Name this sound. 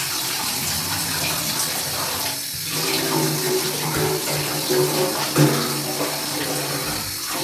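water tap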